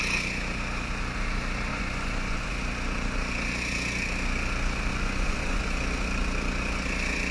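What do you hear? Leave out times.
Small boat motor running steadily under way, a constant low drone, with water rushing along the hull.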